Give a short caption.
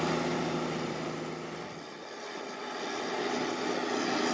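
CAT C9 ACERT 8.8-litre turbocharged six-cylinder diesel of a Challenger MT765B tracked tractor running steadily under ploughing load at around 1650–1700 rpm.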